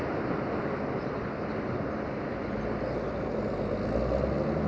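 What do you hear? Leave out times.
Sulzer-engined 060-DA (LDE2100) diesel-electric locomotive running steadily as it hauls a freight train slowly forward, with the engine whistle this class is known for.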